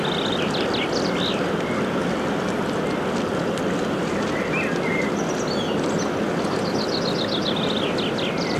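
A passing inland motor cargo ship: a steady rush of churning water and engine noise. Over it, a small bird calls twice in quick runs of high chirps, once near the start and again about six and a half seconds in.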